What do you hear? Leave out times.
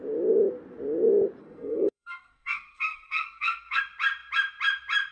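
Rock pigeon cooing.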